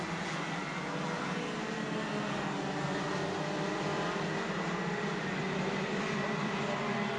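Several racing kart engines running at once, their pitches overlapping and shifting slightly as they go, in a steady, loud drone.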